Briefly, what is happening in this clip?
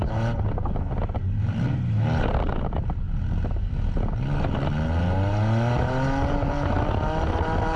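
Derby vans' engines revving hard, over and over, with the pitch sweeping up on each throttle push. The sound is loud and runs without a break.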